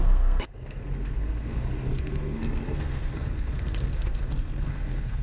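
Car engine and tyre noise heard from inside the cabin through a dashcam microphone, a steady low rumble. About half a second in, a louder low hum cuts off abruptly and gives way to a quieter rumble.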